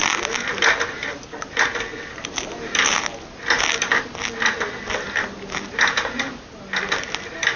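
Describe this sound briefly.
Cat licking and chewing a piece of popcorn.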